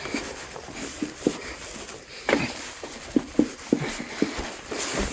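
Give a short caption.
Footsteps: an irregular series of light, short steps.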